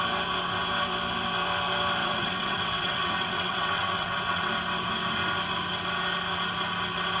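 Greenhouse ventilation fan running with a steady, even hum and a constant low tone.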